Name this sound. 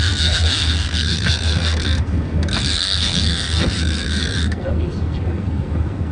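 mechanism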